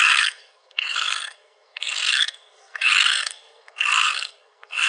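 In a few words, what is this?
gravel crunch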